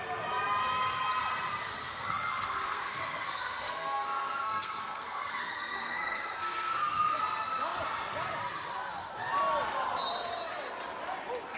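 Basketball game in a gym: the ball bouncing on the hardwood while players and spectators shout. Near the end a steady signal tone sounds for about a second.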